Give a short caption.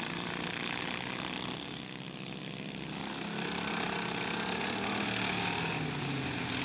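Several racing lawn mowers' Briggs & Stratton engines running hard around a dirt track, a loud steady drone whose pitch falls and climbs again several times as they lap past.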